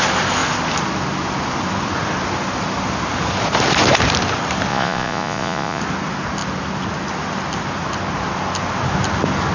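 Golf iron striking the ball on a full approach shot: one sharp, loud crack about four seconds in, with a short swish of the swing just before it, over steady outdoor background noise.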